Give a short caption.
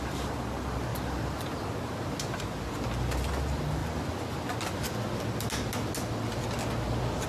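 Irregular light clicks and taps of a wooden obelisk frame being handled and adjusted, in clusters over a steady low rumble.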